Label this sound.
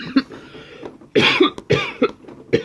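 cough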